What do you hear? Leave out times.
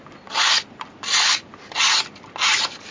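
Steel knife blade stroked edge-first across a sharpening stone.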